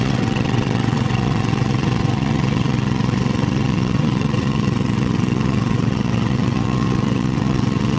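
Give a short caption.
Allis-Chalmers lawn tractor's engine idling steadily, hitched to the pulling sled before its run.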